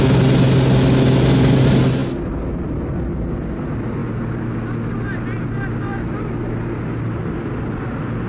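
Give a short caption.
Jump plane's engine and propeller drone heard inside the cabin, a steady loud hum.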